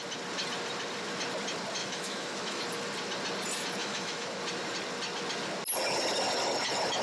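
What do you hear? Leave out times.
A run of sharp knocks and clatters.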